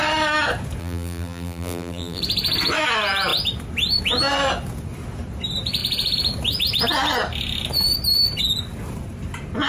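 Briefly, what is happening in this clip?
Canaries singing.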